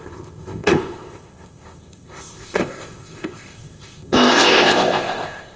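Two knocks as the steel jar and its lid are fitted onto a Lifelong mixer grinder, then about four seconds in the grinder's motor runs in one short burst, chopping corn kernels, and winds down with falling pitch.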